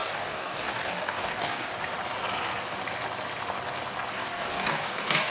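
Steady sizzling and bubbling from chicken pieces cooking in a pot on a gas stove, mixed with eggs at a rolling boil in a saucepan beside it, with small crackles throughout.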